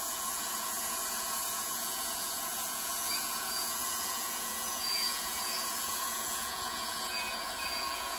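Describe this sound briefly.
LNER A3 Pacific steam locomotive 60103 Flying Scotsman moving slowly past on the rails with a steady rumble and hiss.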